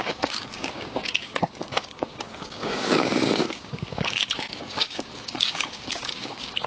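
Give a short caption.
Close-miked eating sounds: eggshell of five-spice marinated fertilized eggs (活珠子) crackling as gloved fingers crack and peel it, mixed with wet chewing and mouth smacks.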